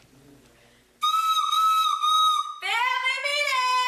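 A high, whistle-like tone held for about two seconds, then a lower note that glides up and bends.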